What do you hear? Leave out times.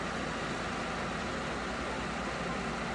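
Mitsubishi Lancer's 4G13 inline-four petrol engine idling steadily, just after an oil change and refill.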